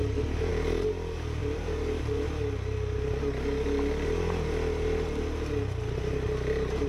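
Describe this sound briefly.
KTM 390 Adventure's single-cylinder engine running at a fairly steady pitch as the bike rides a dirt trail.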